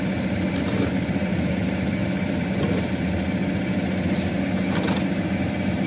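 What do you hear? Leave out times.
A vehicle engine idling steadily, with a few short knocks and scrapes from a plastic shovel working through loose grain feed.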